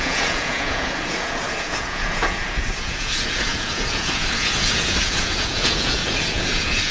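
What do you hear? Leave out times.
Hunslet saddle tank steam locomotive hauling passenger coaches past, the wheels clicking over the rail joints as the coaches roll by.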